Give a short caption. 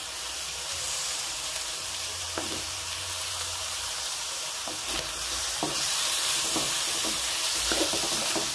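Chicken livers sizzling as they fry in a wok, stirred and turned with a wooden spatula that knocks and scrapes against the pan.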